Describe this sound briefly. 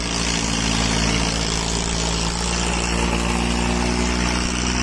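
Massey Ferguson 245's three-cylinder diesel engine working at high revs under heavy load, hauling a sugarcane-laden trolley. The revs sag and climb again a few times.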